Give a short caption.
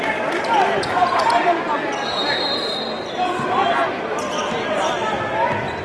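Live basketball game in a gym: a basketball bouncing on the hardwood floor, with a steady hum of crowd chatter and players' voices echoing in the hall.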